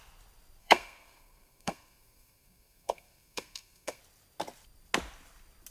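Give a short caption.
An axe chopping into wood.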